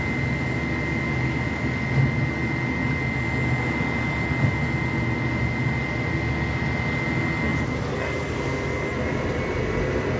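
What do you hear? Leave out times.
MAZ-203T trolleybus running, heard from inside the passenger cabin: a steady high whine over road and body noise.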